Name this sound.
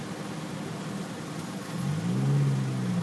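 tuk tuk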